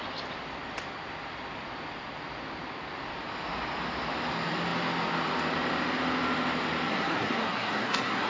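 Class 165 Turbo diesel multiple unit's underfloor diesel engines idling, then opening up about three and a half seconds in to a louder, steady drone as the train starts to pull away from the platform. A couple of light metallic clinks sound near the start.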